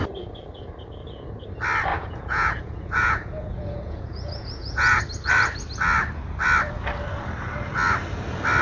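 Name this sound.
crow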